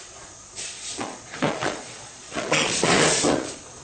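ATV's plastic seat being pushed down and seated onto the frame: a series of knocks and rattling clunks, the loudest about three seconds in and just before the end.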